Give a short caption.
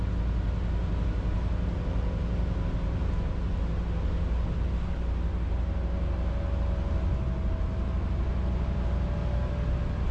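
Scania N230UD double-decker bus running on the road, heard from inside the lower deck: its five-cylinder diesel and drivetrain make a steady low rumble, with faint whining tones that drift slowly up and down.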